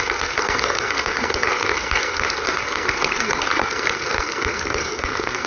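Audience applauding, a dense patter of claps with a few sharper individual claps standing out. It thins and fades out near the end.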